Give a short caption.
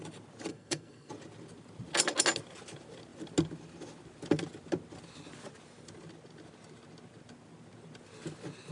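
Scattered clinks, taps and light knocks of metal hardware (bolts, washers and steel brackets) being picked up, handled and set down on a wooden workbench.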